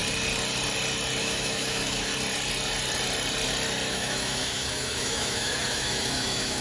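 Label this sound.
wood lathe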